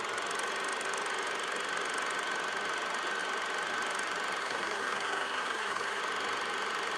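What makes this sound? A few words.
film projector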